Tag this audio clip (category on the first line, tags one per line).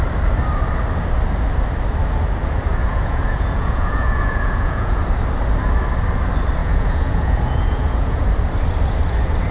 Soundscapes > Nature
natural-soundscape
phenological-recording